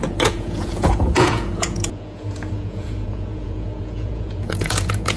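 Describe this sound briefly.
Kitchen handling sounds on a stone countertop: a glass jar and utensils clinking and knocking while iced coffee is made.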